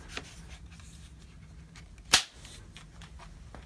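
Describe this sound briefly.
Plastic carrycot adapters being fitted onto the aluminium frame tubes of a Mountain Buggy Urban Jungle pram: a run of small clicks and knocks.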